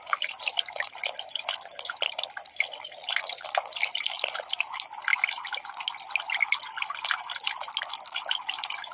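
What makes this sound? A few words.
water fountain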